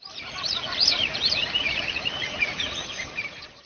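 A fairly quiet chorus of small birds chirping and singing, with many short, quick high chirps overlapping. It fades in just after the start and fades out shortly before the end.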